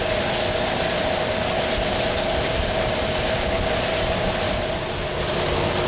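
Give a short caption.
A steady mechanical hum over a constant hiss.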